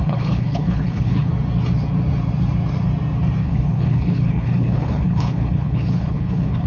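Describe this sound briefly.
Someone eating and drinking, with small scattered clicks, crackles and chewing from handling and biting a chicken sandwich topped with Cheetos, over a steady low hum.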